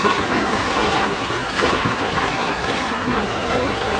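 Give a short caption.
Steady rushing of water on a flooded road.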